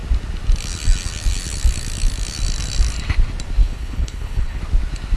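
Shimano spinning reel being cranked to retrieve line, its gears whirring for about two seconds starting about half a second in, with scattered small clicks. Wind buffets the microphone throughout.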